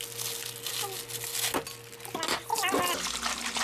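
Water running and splashing in a stainless-steel kitchen sink, with a plastic bag rustling and a few sharp clicks as scissors cut open a pack of salted seaweed stems.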